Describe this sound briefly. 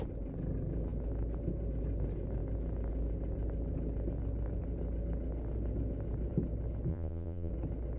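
Iveco truck's diesel engine running steadily at low speed as the truck reverses: a constant low rumble with a steady hum.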